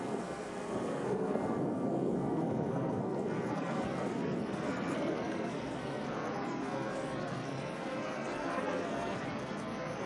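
Gusty storm wind blowing through trees, rumbling on the phone's microphone, with a gust swelling about one and a half seconds in.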